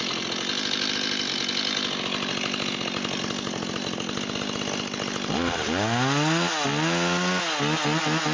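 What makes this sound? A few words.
chainsaw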